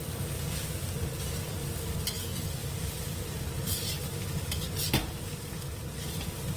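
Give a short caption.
Fried rice being stir-fried in a wok: a metal spatula scrapes and turns the rice over a steady sizzle, with short clinks of spatula against wok.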